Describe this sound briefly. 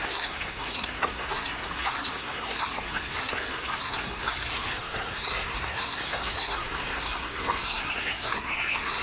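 Running water trickling and babbling steadily.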